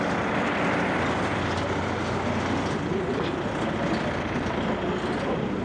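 Steady vehicle engine and road-traffic noise, loudest in the first half and easing slightly toward the end.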